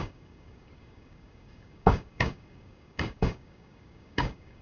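Tennis ball being struck by rackets and bouncing on a hard court during a rally: six sharp pops at irregular intervals, two of them in quick pairs. The nearer player's racket is a Wilson Clash Pro 100.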